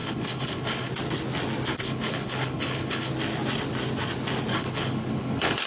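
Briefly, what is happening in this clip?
A 4 mm steel drill bit twisted by hand against the drilled holes of a plastic LEGO pneumatic switch body, scraping in several runs of rapid scratching as it shaves off drilling residue; the scratching shows rough edges still there.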